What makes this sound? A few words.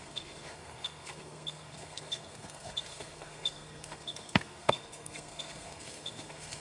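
bird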